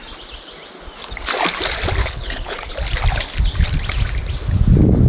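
Irregular water splashing and sloshing mixed with crackly handling noise, with a louder low rumble near the end.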